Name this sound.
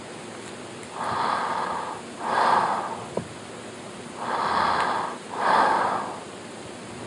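breathing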